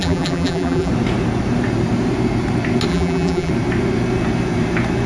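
Steady low hum of background machinery, with a few light clicks and ticks scattered through it, several in the first second and one about three seconds in.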